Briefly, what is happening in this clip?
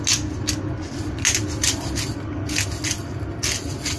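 Hand-twisted pepper grinder cracking black peppercorns over the meat.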